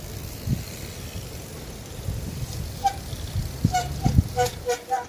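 Trials bike rim brakes giving a run of short squeals as the rider hops and balances on the locked brakes, with a few low thuds of the tyres landing on the paving.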